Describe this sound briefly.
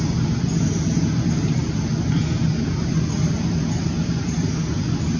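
Steady low rumble of outdoor background noise.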